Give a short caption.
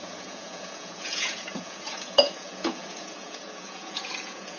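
Kitchen utensils clicking and knocking against a cooking pot while masala paste is added to rice. About six sharp, separate clicks come over a faint steady hiss.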